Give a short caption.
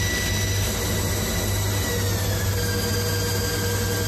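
Haas ST20Y CNC lathe turning stock for a camshaft lobe with the finishing tool: a steady spindle whine over the hiss of coolant spray.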